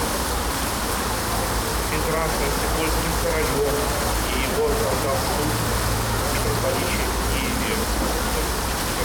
Vierchni Horad, Minsk, Belarus, at fountain
The Place of Freedom, morning mass in the church and working fountaim